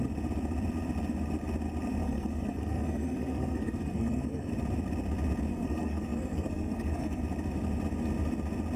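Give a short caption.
Midget race car's engine heard from on board, running loud and near steady at racing speed on dirt, its pitch rising and falling slightly through the laps.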